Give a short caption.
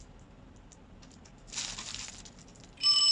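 Rustling as a corded telephone handset is handled and lifted.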